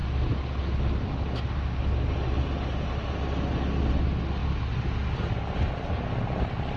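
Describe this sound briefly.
Wind buffeting the microphone over water rushing along a sailing yacht's hull, with the boat's engine running underneath as it motor sails; a steady, loud rush with a deep rumble.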